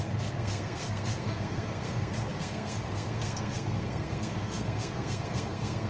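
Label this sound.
vegetable peeler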